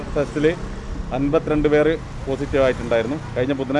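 A person speaking steadily, with a faint low hum underneath.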